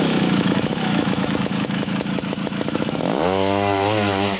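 Two-stroke trials motorcycle engine climbing a steep section, popping and blipping at low revs. About three and a half seconds in it revs up and holds high for about a second.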